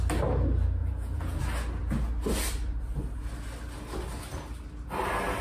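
Cardboard shipping box being opened and rummaged through: a few knocks and scrapes of cardboard, then about a second of cardboard rustling near the end.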